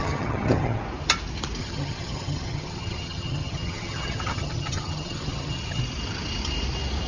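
Road vehicle running: a steady low rumble with a sharp click about a second in and a few fainter clicks. A faint thin high tone sounds through the middle.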